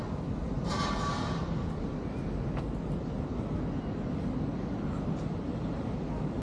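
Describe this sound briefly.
Steady city traffic noise of an open urban square, a continuous low rumble from passing vehicles.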